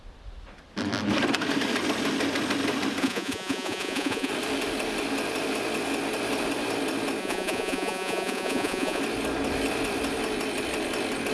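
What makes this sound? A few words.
kart engine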